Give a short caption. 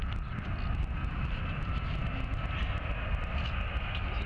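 Twin-engine jet airliner on final approach.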